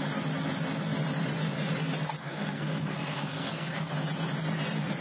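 Steady engine and road noise inside a police patrol car driving at high speed.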